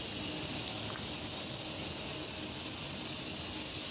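Steady outdoor background noise: an even hiss with a faint low hum under it, and one short, faint click about a second in.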